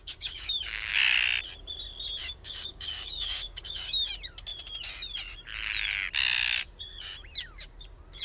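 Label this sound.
tern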